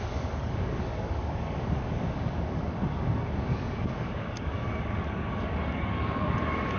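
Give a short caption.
Boeing 777-300 airliner's twin turbofan engines on landing approach: a jet roar with steady whining tones that grows louder as the aircraft nears.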